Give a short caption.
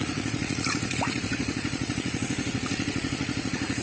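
A steady low engine hum from a motor running at a distance.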